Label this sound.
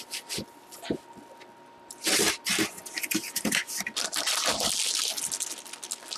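plastic bag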